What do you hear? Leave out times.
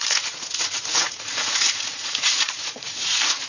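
Bubble wrap and plastic packaging crinkling and rustling as they are pulled off a parcel by hand, in uneven rustles with short pauses.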